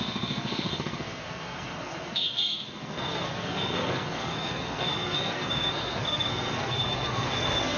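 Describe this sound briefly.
Road traffic: motorcycles and cars passing on a city street, a steady hum of engines and tyres.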